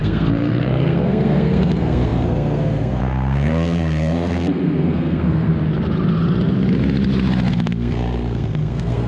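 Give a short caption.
Racing motorcycle engines revving hard, the pitch climbing and dropping with throttle and gear changes as the bikes pass.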